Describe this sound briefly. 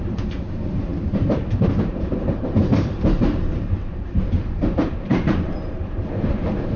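Tokyu 5000 series electric train heard from inside the car: wheels clatter over rail joints above a low running rumble.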